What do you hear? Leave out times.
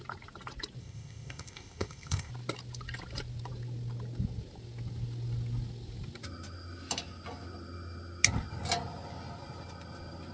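Cooking oil poured from a jug into a metal fryer pot, a steady stream of liquid splashing into the pot and basket.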